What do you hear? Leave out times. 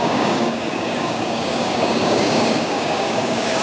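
N700-series Shinkansen train rolling past on the rails: a steady rumble of wheels and running gear.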